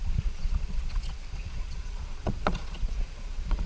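Kayak paddling: paddle blades splashing and dripping in calm water with a few light knocks, the most prominent a little past halfway, over a steady low rumble.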